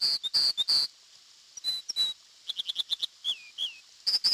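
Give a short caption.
American dipper singing: a varied string of high, sharp whistled notes, some slurring downward, most repeated in quick runs of two to five. A steady hiss runs underneath.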